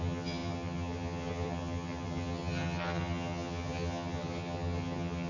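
Jalebi batter sizzling as it fries in a large pan of hot oil, over a steady low hum. A brief, louder crackle comes about three seconds in.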